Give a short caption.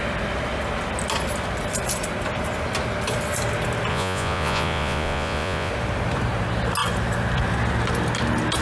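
Diesel locomotive hauling a track-maintenance train slowly past, its engine running with a low steady hum that swells as it draws near, with scattered sharp metallic clicks and clinks from the wheels and wagons.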